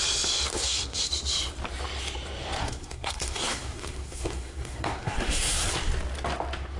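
Paper wrapping crinkling and rustling as it is pulled off a knife box, in irregular spells with a few light knocks.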